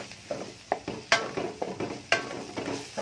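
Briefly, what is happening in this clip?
Onion-tomato masala sizzling in coconut oil in a stainless steel pan while being stirred, with constant scraping of the spatula and a few sharp knocks of it against the pan.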